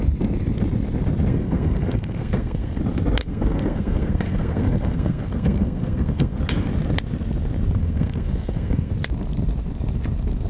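Wood campfire burning: a steady low rumble with about half a dozen sharp crackles and pops of burning wood, scattered through the middle.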